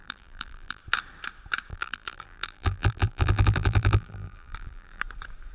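Paintball markers firing: scattered single shots, then a rapid burst of about ten shots a second lasting about a second and a half in the middle.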